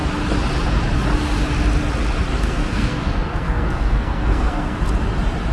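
Steady low rumble of motor vehicle noise, even and unbroken, with a faint steady hum in the first couple of seconds.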